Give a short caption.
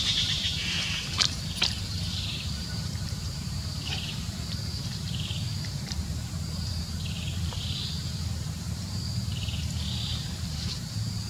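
Outdoor ambience.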